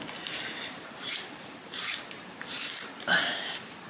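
Coloured pencil (Castle Arts Gold, Hooker's Green) being sharpened in a manual sharpener: four or five short scraping turns, each followed by a brief pause.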